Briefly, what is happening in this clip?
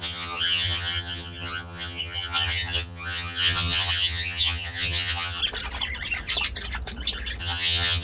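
Several budgerigars chattering with fast, overlapping chirps and squawks, with a few dull knocks mixed in.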